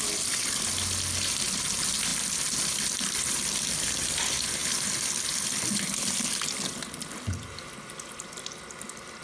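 Handheld salon shower head spraying water onto wet hair beside the ear while fingers rub the ear, a steady hiss of spray. The spray stops about seven seconds in, followed shortly by a brief knock.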